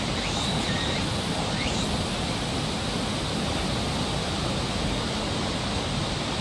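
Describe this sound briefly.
Steady rushing outdoor noise, like flowing water.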